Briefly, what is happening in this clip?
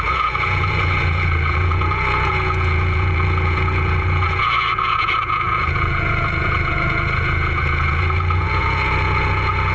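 Two-seater go-kart's engine running hard on a lap, close to the microphone. Its pitch rises and falls with the throttle, and the low drone dips briefly a few times where the kart slows for corners.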